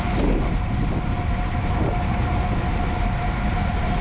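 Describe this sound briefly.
Steady wind and rolling noise on a camera riding along on a bicycle.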